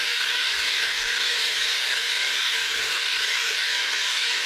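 Beef roast sizzling as it browns in a deep pot on a gas stove: a steady crackling hiss.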